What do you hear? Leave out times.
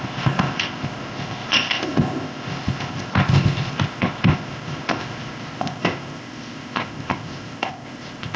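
Wooden spoon stirring a chunky chicken and vegetable filling in a nonstick pan, clacking against the pan in irregular sharp clicks and taps.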